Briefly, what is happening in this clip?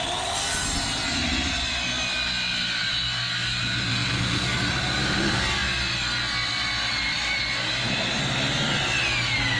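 Corded circular saw cutting plywood, its whine sagging and recovering in pitch as the blade works through the board.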